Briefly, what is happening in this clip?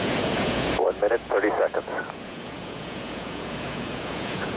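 Steady hiss of background noise on the launch broadcast's audio feed.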